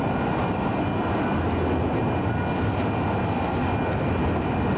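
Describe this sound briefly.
Double-stack container well cars of a freight train rolling steadily past, a loud continuous rumble of steel wheels on the rails, with faint steady high tones over it.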